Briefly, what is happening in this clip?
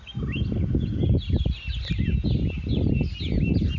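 Many small birds chirping and twittering in rapid, overlapping calls.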